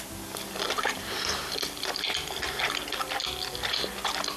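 A person chewing a mouthful of sushi roll: soft, irregular mouth clicks and smacks, several a second.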